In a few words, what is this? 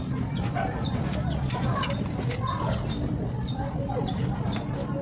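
bird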